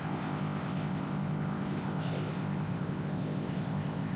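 Steady outdoor urban background noise with a constant low hum, like engines or machinery running somewhere nearby, unchanging throughout.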